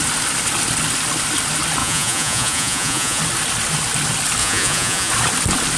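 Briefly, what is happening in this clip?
Small spring water trickling steadily down a mossy rock face into a shallow rivulet.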